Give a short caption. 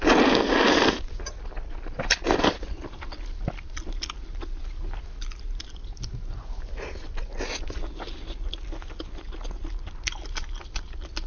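Close-miked slurping of noodles from a spicy broth.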